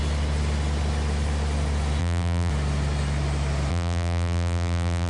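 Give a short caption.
Large band sawmill running steadily, its motor giving a loud low drone as the band blade saws through a big log.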